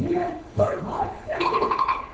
Buddhist Temple, Luzhou District, New Taipei City - Taiwanese Opera
Outdoor Taiwanese Opera, Standing close to the drums, Binaural recordings, Sony PCM D50 + Soundman OKM II